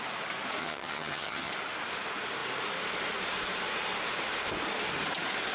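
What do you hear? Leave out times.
Sprinter van driving slowly, heard from inside the cab: a steady engine and tyre noise.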